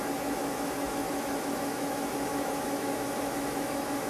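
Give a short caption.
Steady hum of an idle Mazak CNC lathe: a constant drone with a few unchanging tones over an even fan-like hiss.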